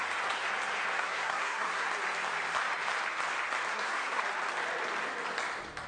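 Audience applauding steadily, cut off suddenly near the end.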